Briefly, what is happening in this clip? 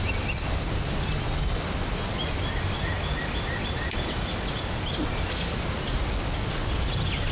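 Wild songbirds singing in many quick, repeated chirps over a steady low rumble, with a few sharp clicks.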